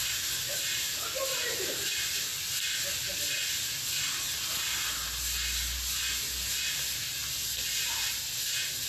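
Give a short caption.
Farfalle pasta in a creamy sauce being stirred in a pan over the heat while it cooks: faint, repeated soft scrapes of the spoon over a low steady hiss.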